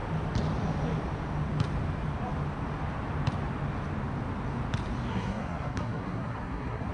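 Steady low rumble of road traffic on the overpass overhead, with about half a dozen sharp knocks spread through it, one of them a volleyball being hit a little before the middle.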